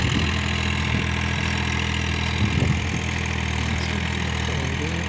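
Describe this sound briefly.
John Deere compact tractor's diesel engine running steadily under load as it pulls a nine-tine cultivator through the soil.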